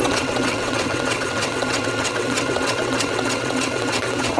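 Sewing machine running steadily as it top-stitches fabric, the needle ticking evenly over a low motor hum; it stops near the end.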